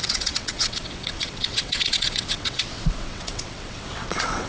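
Computer keyboard typing, faint: a quick run of keystrokes over the first three seconds, then a few isolated taps.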